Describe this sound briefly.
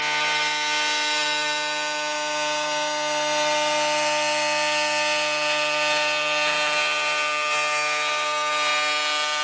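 Table-mounted router running a flush-trim bit, trimming a cabinet's face frame edge flush with the cabinet side: a loud, steady motor whine with the bit cutting wood.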